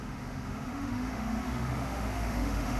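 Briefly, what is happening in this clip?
Diesel double-decker bus pulling away from the stop, its engine rumble growing louder as it accelerates past.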